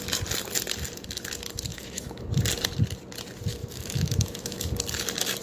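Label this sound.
foil wrapper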